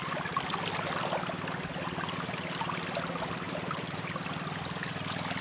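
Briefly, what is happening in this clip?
Shallow river running steadily over rocks.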